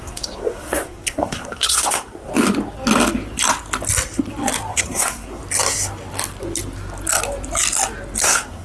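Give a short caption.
Crunching bites and chewing of crispy fried pork rinds (khaep mu): many short, sharp crackles in an irregular run.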